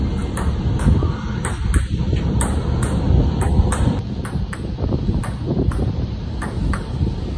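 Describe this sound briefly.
A table tennis rally.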